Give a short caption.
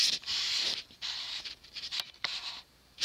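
Irregular rustling and scraping handling noise.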